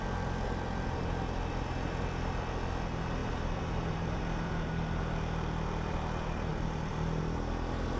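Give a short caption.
Triumph Speed 400's single-cylinder engine running under way, its pitch rising and falling with throttle, mixed with steady wind and tyre noise.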